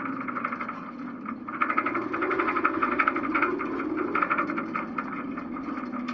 stormy day (force 7-8), contact mic on the side stay of a sailing boat
the city, the country & me: june 13, 2013